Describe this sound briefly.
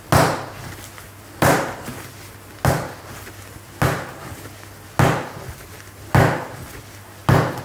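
Wet bread dough being slapped onto a wooden worktop and folded over in the hand-mixing slap-and-fold technique.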